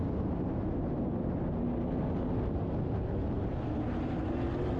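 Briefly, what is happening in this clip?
Onboard sound of a Pro Late Model race car's V8 engine under racing load on a short oval, its pitch rising on the straights and falling into the turns, over and over.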